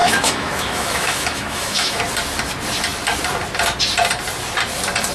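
Irregular light clicks and rubbing from a gloved hand scrubbing the inside of an alloy wheel with a wet towel.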